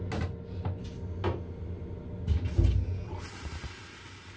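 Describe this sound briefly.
M7 railcar toilet running its flush cycle.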